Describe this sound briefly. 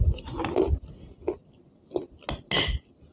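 Close-miked chewing of crunchy white chalk-like pieces.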